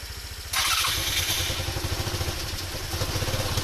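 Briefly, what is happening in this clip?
Suzuki Vecstar 150 scooter's single-cylinder engine running unevenly, the throttle blipped in several surges of revs that fall back each time. The engine has started but the revs will not stabilise.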